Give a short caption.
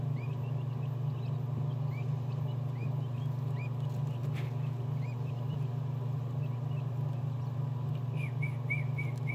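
Newly hatched Texas A&M Coturnix quail chicks peeping: short, falling peeps scattered throughout, with a couple of quick runs of several in a row, over a steady low hum.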